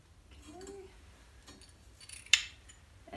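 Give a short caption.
Fired ceramic pieces being handled and lifted out of an electric kiln.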